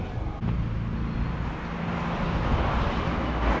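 A motor vehicle's engine hum and road noise on the street, growing louder as it passes, then cut off suddenly near the end.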